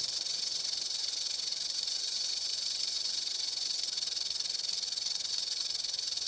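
Snake hissing: one steady, unbroken hiss.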